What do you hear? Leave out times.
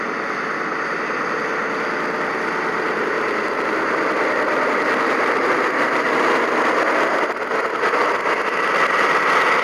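Diesel engine of a British Rail Class 43 HST power car working as the train pulls away from a standstill and draws past, growing steadily louder.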